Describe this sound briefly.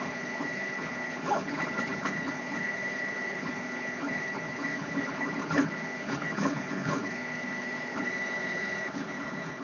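MendelMax 3D printer running a print, slowly laying down its first layer. Its stepper motors give a steady whine with a constant high tone and occasional clicks.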